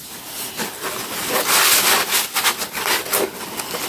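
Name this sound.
fabric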